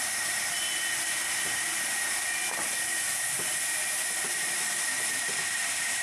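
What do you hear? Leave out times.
Sawmill band saw running and cutting a long log fed along its carriage: a steady hissing noise with a constant high whine, and a few faint knocks.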